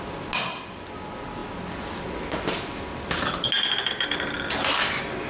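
Ink bowls and pots knocking and clinking as they are handled and set down. A single sharp knock comes about half a second in, then a quick run of ringing clinks about three and a half seconds in, followed by a short scuffing noise.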